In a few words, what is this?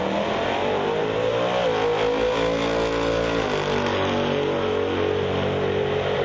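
race car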